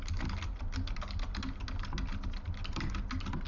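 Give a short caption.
Typing on a computer keyboard: a quick, irregular run of key clicks over a low steady hum.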